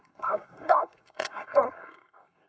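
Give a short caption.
Bear-hunting dog barking at bay: about seven short, sharp barks, mostly in pairs, close to the microphone.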